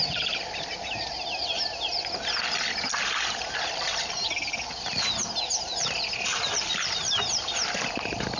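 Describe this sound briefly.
Wild birds calling on and off throughout, in many short high chirps, over a steady background drone and a few sharp clicks.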